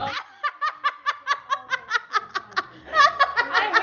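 Women laughing: a quick run of short, even laugh pulses, about six a second, after which voices pick up again near the end.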